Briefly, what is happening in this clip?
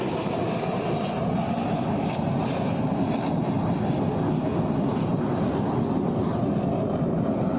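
Jet engine noise from a formation of KAI T-50B jets flying over: a loud, steady rushing drone with a faint tone that drifts slowly in pitch.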